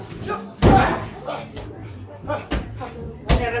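Wrestlers' bodies slamming onto the boarded ring canvas: one loud slam just under a second in, then two more sharp impacts later.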